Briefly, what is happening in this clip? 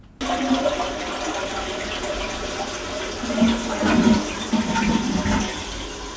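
Toilet flushing.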